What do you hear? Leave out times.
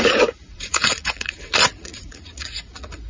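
Nail art materials being handled.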